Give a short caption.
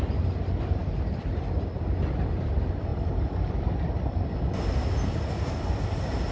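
Container freight train passing close by: a steady heavy rumble and rattle of loaded wagons running over the rails.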